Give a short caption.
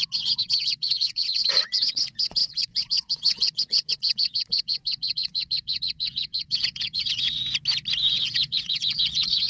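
White-throated kingfisher nestlings begging for food: a dense, continuous run of rapid, high-pitched chirps.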